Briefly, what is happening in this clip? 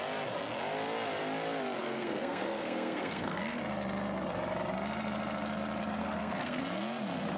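Lifted mud-bog truck on tractor tires running its engine hard through a deep mud pit. Its revs rise and fall over and over as the tires churn.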